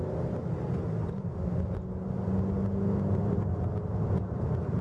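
Steady hum of a JAC T5 compact SUV's 1.5-litre flex-fuel engine, with road noise, heard from inside the cabin while driving.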